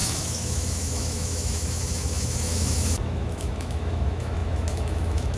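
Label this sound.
frying pan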